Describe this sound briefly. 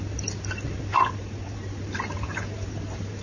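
Red jelly liquid being poured into glass tumblers, with a faint pouring hiss and a few light taps of glass.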